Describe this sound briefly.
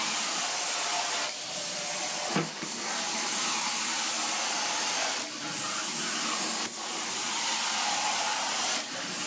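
Carpet-cleaning extraction wand sucking air and water out of a carpet: a loud, steady rushing hiss.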